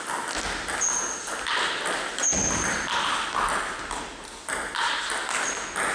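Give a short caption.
Table tennis rally.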